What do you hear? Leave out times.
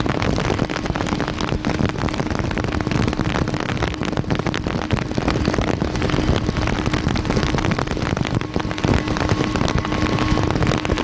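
Heavy rain: a dense, even crackle of drops hitting a surface, with a steady low hum underneath.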